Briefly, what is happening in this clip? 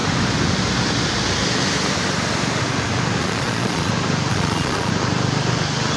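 Vehicles driving through floodwater on a road: engines running and tyres splashing under a steady hiss of rushing water. The mix changes abruptly several times.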